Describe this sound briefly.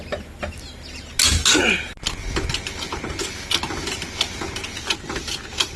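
Scattered metallic clicks and clanks of a cross lug wrench and tools at a VW Kombi's front wheel while the wheel is taken off for a tyre swap.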